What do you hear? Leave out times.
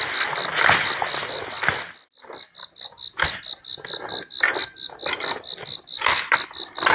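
Wooden-handled digging tool scraping and rustling through soil and grass.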